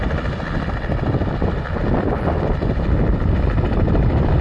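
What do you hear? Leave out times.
Light helicopter hovering low over the ground, its rotor and engine running steadily.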